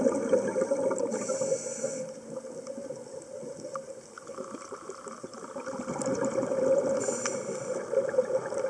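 Scuba regulator breathing heard underwater. There are short hissing inhales about a second in and again near the end, and bubbling exhales that swell, die down in the middle and swell again.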